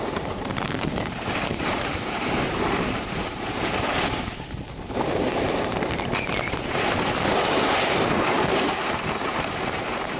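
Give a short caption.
A snowboard sliding and carving over packed snow, a steady scraping hiss that rises and falls with the turns, mixed with wind rushing over the microphone.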